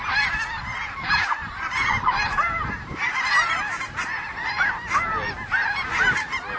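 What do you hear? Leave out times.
A large flock of snow geese calling as it circles overhead: many high, yelping honks overlapping in a steady, dense chorus.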